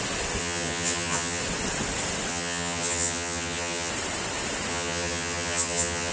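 Light plastic clicks and clacks as toy train track sections are handled and snapped together on a tiled floor: a couple about a second in, a short cluster around three seconds, and the sharpest click near the end. A steady hiss runs underneath.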